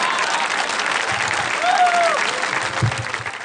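Audience applauding, with a brief shout rising and falling in pitch about one and a half seconds in. The clapping fades away near the end.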